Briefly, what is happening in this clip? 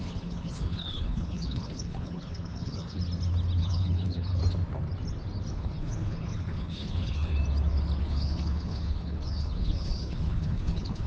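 Small birds chirping and singing over a steady low rumble.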